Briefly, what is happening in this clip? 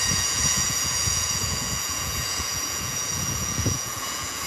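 Great Western Railway Hitachi Intercity Express Train moving through the station.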